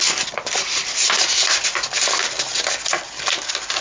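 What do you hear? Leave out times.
Folded white printer paper crinkling and crackling as fingers pinch and crease its layers, a run of irregular small crackles and taps.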